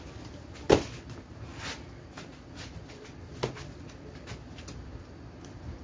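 Taekwondo kicks slapping into handheld kick paddles: three sharp smacks, the first, about half a second in, the loudest.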